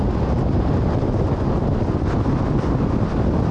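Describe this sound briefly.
Steady road and wind noise from a car cruising at highway speed.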